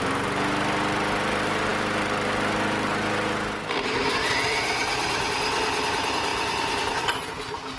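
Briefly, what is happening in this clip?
Small single-cylinder lawn mower engine running.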